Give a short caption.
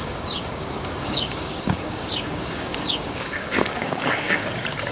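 A bird calling.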